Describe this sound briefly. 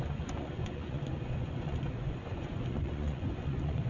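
Steady low rumble of a car driving along a road, heard from inside the cabin: engine and tyre noise, with a few faint short rising whines.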